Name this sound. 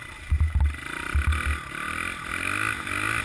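dirt bike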